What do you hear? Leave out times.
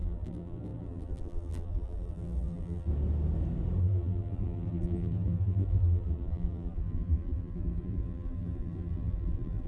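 Car engine and road rumble heard from inside the cabin while driving.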